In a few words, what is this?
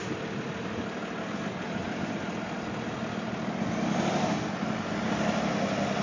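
freight train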